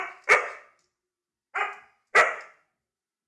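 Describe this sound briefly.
Husky barking at a lit lighter flame held up to its face: about ten short, sharp barks in quick groups of one to three, with short pauses between the groups.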